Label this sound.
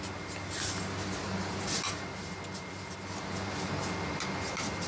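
measuring cup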